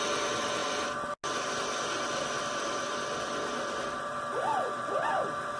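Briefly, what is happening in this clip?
Homemade CNC lathe turning an aluminium ball: a steady machine hum as the spindle runs and the tool cuts.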